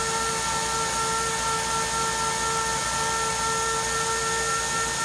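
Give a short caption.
A portable 3-axis milling machine's spindle runs with a steady whine while its cutter mills a steel plate.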